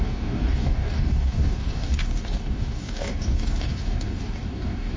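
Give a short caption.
Car cabin noise while driving on a sand beach track: a steady low rumble from the engine and tyres.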